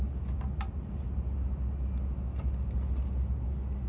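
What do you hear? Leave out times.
Hokkaido Shinkansen bullet train running at speed, heard inside the passenger cabin as a steady low rumble. A faint steady tone drifts slowly lower, and there are a few light clicks.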